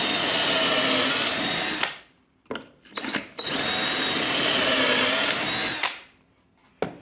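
Craftsman cordless drill boring two pocket holes in a pine board through a pocket-hole jig, each run steady for about two and a half seconds with a short blip of the trigger between them. Near the end come a few sharp knocks as the board is handled in the jig.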